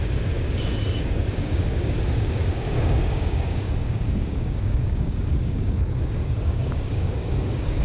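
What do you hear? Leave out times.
Wind buffeting the microphone over the steady wash of breaking surf.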